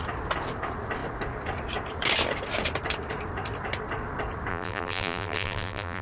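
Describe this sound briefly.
Scattered sharp clicks and clinks of small metal parts (nuts, screws and a brass pogo pin) being handled and fitted onto an aluminium battery-holder plate, a few of them much louder than the rest.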